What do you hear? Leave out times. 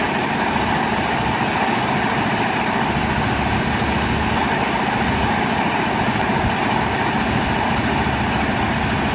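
Flatbed boom truck's diesel engine running steadily at a constant speed, powering its knuckle-boom crane as it lifts a load.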